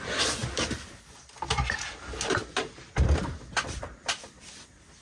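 Handling noise as the boxy plastic UPS unit is moved about on the bench: a scatter of light clicks and knocks, with one heavier dull thump about three seconds in.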